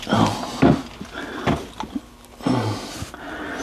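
Soft breathing and low grunts from a man working overhead on a closet rod and its mounting hardware, with a sharp knock about a second in and quiet handling noises.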